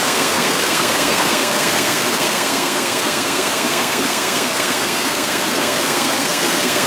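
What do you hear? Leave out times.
Ornamental garden fountains: many jets, spouts and a cascade pouring and splashing into stone basins, a steady rush of falling water.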